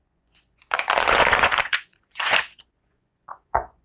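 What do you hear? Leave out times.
A deck of cards being shuffled by hand.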